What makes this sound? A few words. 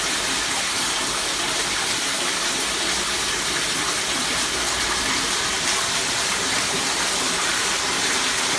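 running water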